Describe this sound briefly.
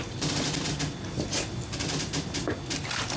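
Rubber work boots sloshing and scuffing in a plastic bucket of teak cleaner, with irregular splashes, knocks and scrapes as the scrubbing pole and pad are handled. The boots and gear are being washed in the step two neutraliser to stop the step one cleaner staining the deck.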